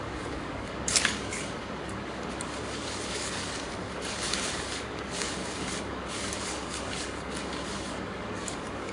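A folding umbrella being closed and handled: a sharp click from it about half a second in, then its fabric canopy rustling as it is bunched up by hand, over a steady background hiss.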